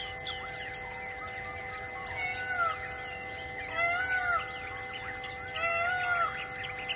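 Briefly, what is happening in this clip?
A chorus of birds chirping and calling.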